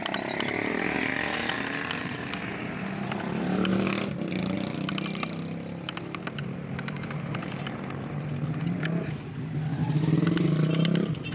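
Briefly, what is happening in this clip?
A motor vehicle engine running nearby.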